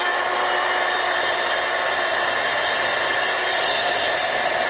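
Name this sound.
track saw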